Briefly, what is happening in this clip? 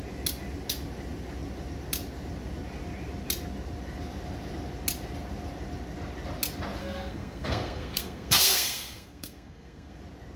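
Diesel locomotive idling steadily close by.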